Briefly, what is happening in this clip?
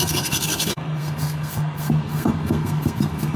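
Scraping rotted surround and old glue off a speaker frame with a steel ruler.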